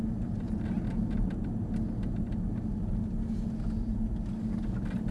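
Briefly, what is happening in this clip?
Jaguar F-Type's supercharged 3.0-litre V6 running steadily at low road speed through a corner, heard from inside the cabin with road and tyre noise.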